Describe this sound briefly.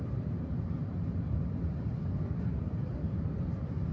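Steady low rumble of an Airbus A380's engines and airflow heard inside the cabin during the descent.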